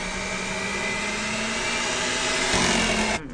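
Hamilton Beach electric hand mixer running steadily, its beaters churning thick, warm cheese curds, then switched off about three seconds in.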